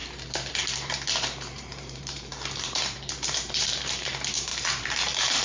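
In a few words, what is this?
booster pack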